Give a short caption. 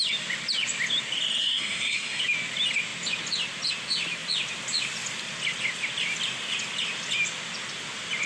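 Small birds chirping and singing.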